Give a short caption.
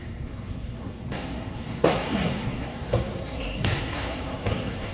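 Badminton rackets striking the shuttlecock in a fast doubles rally.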